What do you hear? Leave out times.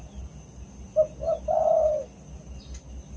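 Spotted dove cooing.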